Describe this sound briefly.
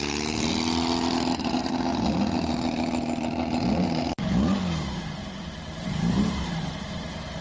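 Class 11 VW Beetle race cars' air-cooled flat-four engines running.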